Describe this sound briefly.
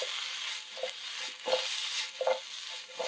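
Potato pieces and spices sizzling in hot oil in a nonstick frying pan as they are tossed and stirred.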